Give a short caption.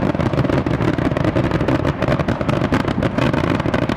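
Daytime fireworks going off in a continuous dense barrage, the many small reports and crackles running together into one steady, loud din without a pause.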